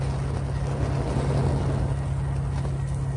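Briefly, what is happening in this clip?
Steady hiss of a small hydrogen-fuel jet flame burning at a brass nozzle, over a constant low hum.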